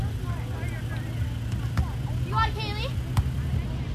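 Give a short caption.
Beach volleyball rally.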